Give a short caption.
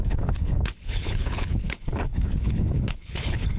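A long string of gunshots in quick succession from a 12-gauge pump-action shotgun fired at a CRT television, with a steady wind rush between shots.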